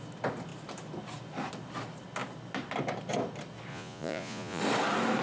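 Scattered light clicks and knocks from hands working on a MakerBot Replicator+ 3D printer while its power cord is plugged in. A longer swishing noise comes near the end.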